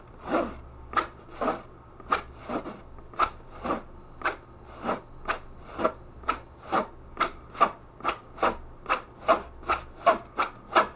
Sound effects > Objects / House appliances
Swishes. Simulated using fingernails scratching a plastic tray.